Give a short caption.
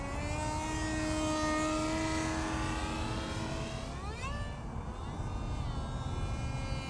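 64 mm electric ducted-fan unit of an RC F-117 model jet whining in flight.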